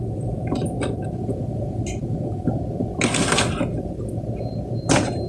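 Handling noises at a countertop over a steady low hum: scattered small clicks, a short rustle about two and a half seconds in, and one sharp knock about four and a half seconds in.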